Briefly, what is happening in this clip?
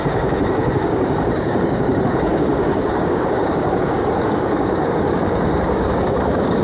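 Boeing Chinook tandem-rotor helicopter coming in low to land.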